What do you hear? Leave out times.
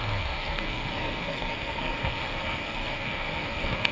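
Steady rush of river water pouring over a small waterfall.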